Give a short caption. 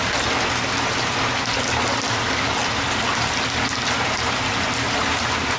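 Karaage chicken pieces deep-frying in a stainless steel commercial fryer, the oil sizzling and crackling steadily.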